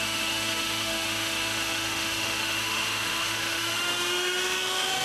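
Isuzu water tanker truck's engine and water pump running while its roof water cannon sprays: a steady hiss with a held whine that steps up slightly in pitch about three and a half seconds in.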